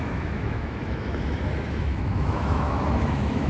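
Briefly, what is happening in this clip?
Wind buffeting the microphone: an uneven low rumble that swells and eases, with no distinct events.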